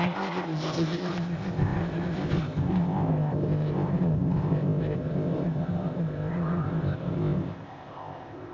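Holden Gemini race car engines running as a steady drone. About seven and a half seconds in it drops suddenly to a quieter, slightly higher-pitched drone.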